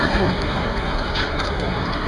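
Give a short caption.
Shallow creek water running steadily.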